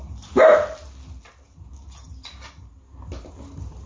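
One short, loud dog bark a little over half a second in, followed by faint handling noises.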